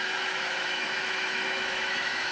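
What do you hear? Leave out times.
Electric angle grinder running at full speed with a steady whine, its disc cutting into a thin wooden branch.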